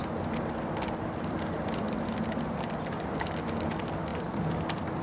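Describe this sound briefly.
Steady rush of water running through a shallow river riffle, with faint scattered ticks and a faint low hum underneath.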